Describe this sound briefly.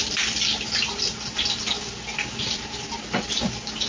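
Hot oil sizzling and crackling in a frying pan as sardine-filled tortilla turnovers fry, with a few sharper clicks of metal tongs as the pieces are turned.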